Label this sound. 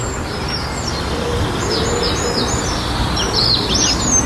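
birds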